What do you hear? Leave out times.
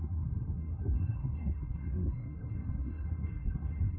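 A train rumbling along the mainline.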